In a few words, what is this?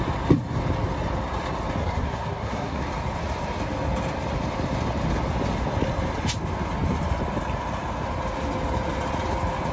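diesel engine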